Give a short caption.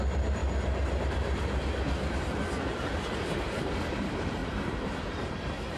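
A Norfolk Southern diesel-hauled mixed freight passing close by.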